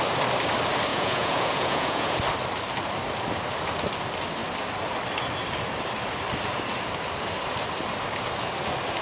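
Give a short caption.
Heavy hail and rain pelting a road and parked cars, a dense, steady noise.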